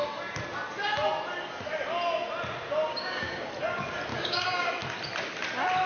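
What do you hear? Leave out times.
Gym sound of a basketball game: people talking and calling out throughout, with a basketball bouncing on a hardwood floor now and then, all echoing in a large hall.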